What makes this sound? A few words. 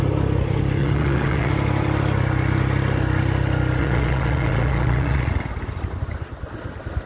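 scooter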